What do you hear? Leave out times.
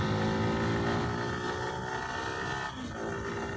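Yamaha R15M's 155 cc single-cylinder engine pulling under throttle on the move.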